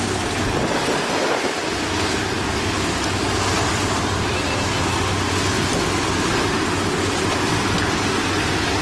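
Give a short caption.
Heavy diesel earthmoving machinery, bulldozer and excavators, running steadily with a deep engine hum and mechanical noise.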